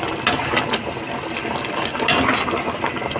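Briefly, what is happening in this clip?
Chicken curry simmering in a wok with a steady bubbling hiss, while a spatula stirs it and knocks and scrapes against the pan in scattered sharp clicks and clacks.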